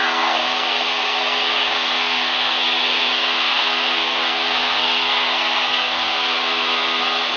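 Cessna 172 cabin noise in flight: the piston engine and propeller drone steadily under a hiss of engine and wind noise, heard through the intercom. A faint whistle glides down in pitch about half a second in.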